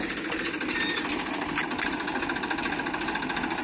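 Tractor diesel engine running with a steady, rapid knocking beat. Two sharp clicks about one and a half seconds in.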